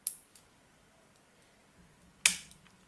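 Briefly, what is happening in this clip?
A few sharp clicks from a laptop's copper heatsink being worked loose and lifted off the motherboard.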